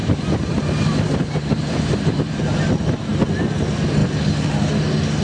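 A crowd murmuring and talking over a steady low hum that does not change.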